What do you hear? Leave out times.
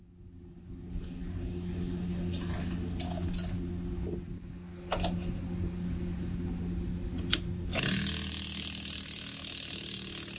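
Impact wrench hammering on the forcing screw of a bearing press tool, pushing the old press-in front wheel bearing out of the steering knuckle.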